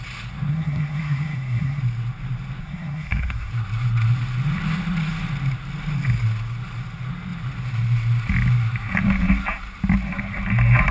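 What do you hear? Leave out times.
Skis sliding and scraping over packed snow on a downhill run, with a low, uneven wind rumble on the microphone.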